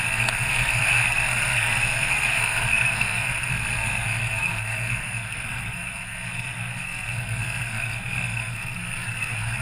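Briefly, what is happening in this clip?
A car driving along at road speed.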